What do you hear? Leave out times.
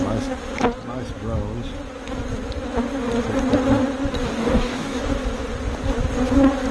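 Honeybees buzzing steadily around an open hive, a continuous low hum from the bees on the exposed frames. Occasional sharp knocks and clicks of hive equipment being handled.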